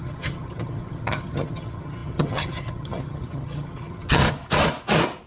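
Red power ratchet with an 18 mm swivel socket loosening a bolt in six short bursts over the last two seconds, each one loud and hissy. Before that only a steady low hum with a few light clicks.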